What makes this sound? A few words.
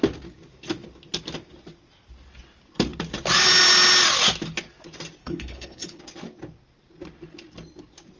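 electric screwdriver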